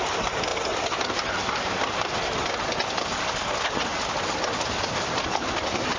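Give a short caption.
Minimum-gauge passenger carriage running along the track behind a small steam locomotive: a steady rumble and rattle of wheels on rail, with an occasional click.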